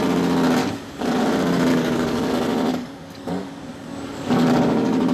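Heavy diesel truck engine, heard from inside the cab, running steadily under load. Its note drops away three times, the last time for about a second and a half, as the driver lets off the throttle to shift gears.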